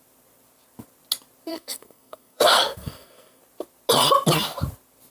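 A girl coughing: a few faint mouth clicks, then one loud cough about two and a half seconds in, followed a second later by a quick run of three coughs.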